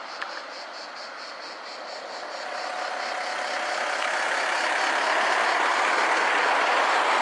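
Road traffic at a roundabout, the tyre and engine noise of passing cars swelling louder over the second half. Insects, likely cicadas, pulse faintly and evenly in the background.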